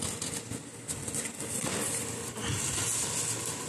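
Cardboard parcel box being handled and opened by hand: a few knocks and a sharp crack a little under two seconds in, then rustling of cardboard flaps and plastic wrapping.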